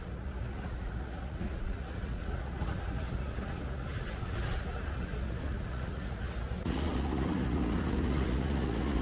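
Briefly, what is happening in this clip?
Loud, steady low rumble of a ship's hangar bay with indistinct crew voices and light knocks of cargo being handled.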